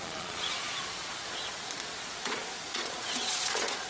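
Outdoor background hum with a few faint bird chirps, and a short run of clicks and rustles from about two to three and a half seconds in.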